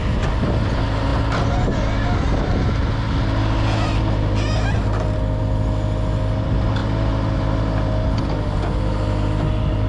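Backhoe loader's diesel engine running steadily close by, a continuous low drone under the digging.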